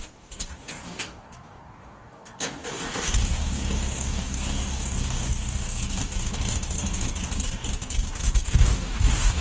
1970 VW Bug Engine Starting Sputtering 01
Using a Zoom H2n to record the sound of my 1970 VW Beetle as I started it.
motor, Bug, starter, old, Beetle, engine